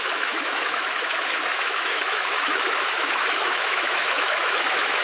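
Shallow trout stream rushing over rocks in a riffle: a steady hiss of running water.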